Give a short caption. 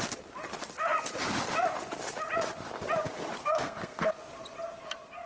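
Rabbit hounds baying on a running rabbit's trail.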